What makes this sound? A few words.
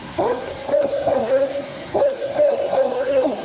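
owl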